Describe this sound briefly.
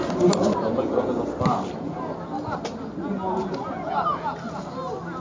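Indistinct voices of several people calling and talking.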